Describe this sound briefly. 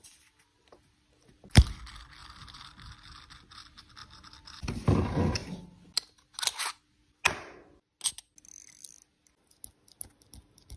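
Handling noises from a wristwatch and its leather strap turned over in gloved fingers.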